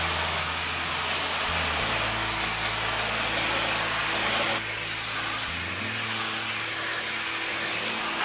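Pressure-washer lance blasting a high-pressure water jet onto wet sandstone paving along the base of a wall: a steady hiss that changes abruptly about four and a half seconds in.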